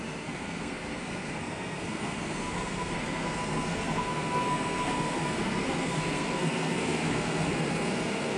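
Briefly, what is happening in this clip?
An electric multiple unit running along the station track.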